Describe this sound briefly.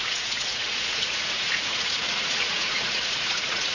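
Rain falling.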